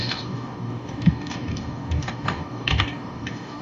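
Irregular clicks of a computer keyboard and mouse, a scattering of short taps as bones are rotated with shortcut keys and the mouse.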